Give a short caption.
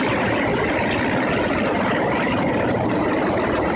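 Erickson S-64 Skycrane heavy-lift helicopter hovering close by, its twin turbine engines and rotor making a loud, steady din.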